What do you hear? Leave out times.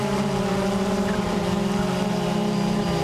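DJI Phantom 2 quadcopter's motors and propellers humming loudly, heard up close from the camera mounted on the drone, with several tones drifting up and down in pitch as the motors change speed.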